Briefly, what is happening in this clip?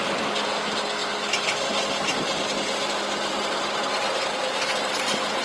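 Personal hovercraft's engine and ducted fan running steadily.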